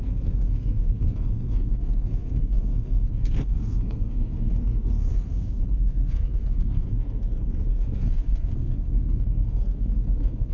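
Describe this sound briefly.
Car cabin noise while driving: a steady low rumble of engine and tyres on the road. There is one brief tick a little past the two-thirds mark.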